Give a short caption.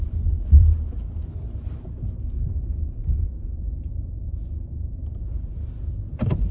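Steady low rumble of a moving car heard from inside the cabin, with a couple of louder bumps along the way.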